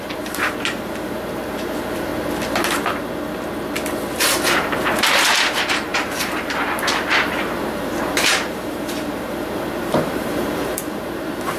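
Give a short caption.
Handling noise of a laptop LCD panel and its thin metal mounting brackets.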